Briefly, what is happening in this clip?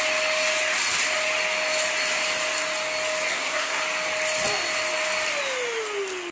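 MAXHEALTH vacuum cleaner running steadily with a constant motor whine as its floor nozzle is pushed over a tiled floor.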